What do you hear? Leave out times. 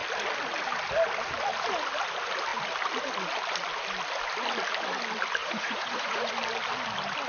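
Shallow creek water rippling and splashing over flat sandstone ledges and rocks, a steady rushing sound.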